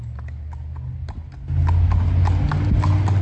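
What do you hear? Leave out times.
Gaited horse's hooves clip-clopping on a paved lane in a quick, even rhythm as it is ridden past.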